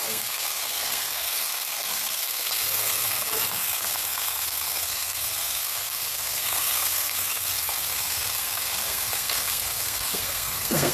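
Chicken pieces with onion and garlic frying in oil in a steel wok: a steady sizzle, with a brief louder sound that falls in pitch near the end.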